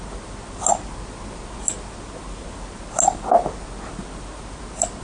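Computer mouse button clicks, about seven faint, separate clicks, some in quick pairs of press and release, as wire connections are clicked into place.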